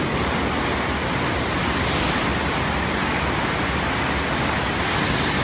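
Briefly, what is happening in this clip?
A Tokaido Shinkansen bullet train passing through a station at speed without stopping.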